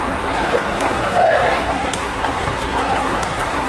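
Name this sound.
players shouting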